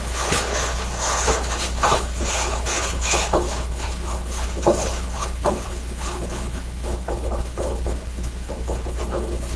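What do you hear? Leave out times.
Foam brush rubbing wood glue onto baltic birch plywood strips, with irregular light taps and knocks as the wooden strips are handled, over a steady low hum.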